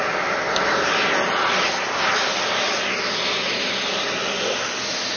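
Dyson Ball upright vacuum cleaner running, a steady rush of air from its motor, with a small click about half a second in.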